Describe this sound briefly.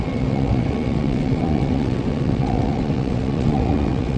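Kochi Metro third-rail electric train running at speed on elevated track, heard from inside the carriage: a steady running rumble with a constant low hum.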